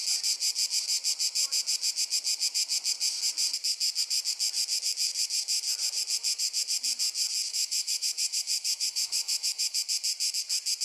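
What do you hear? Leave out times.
A dense, unbroken chorus of summer insects: a rapid, even pulsing shrill, high in pitch, going on steadily throughout.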